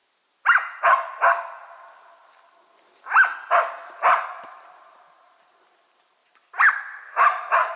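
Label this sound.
dog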